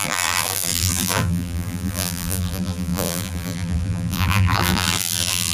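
Pages of a large hardcover photo book being turned and smoothed down by hand: a few short paper rustles and light flaps, then a longer sliding swish about four and a half seconds in. A low steady hum runs underneath.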